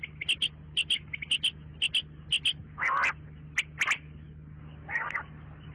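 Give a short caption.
Female common quail calling.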